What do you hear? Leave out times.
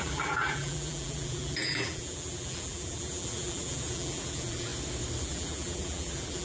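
Metal automatic-transmission parts being handled and set down on a workbench.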